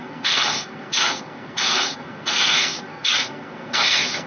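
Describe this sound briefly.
Gaahleri GHAD-39 dual-action airbrush spraying green paint onto a plastic model part.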